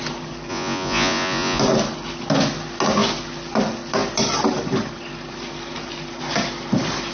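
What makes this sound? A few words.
spatula on wok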